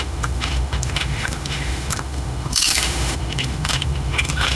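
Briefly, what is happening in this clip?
Crisp tortilla chip with salsa bitten and chewed close to the microphone: a series of crunches.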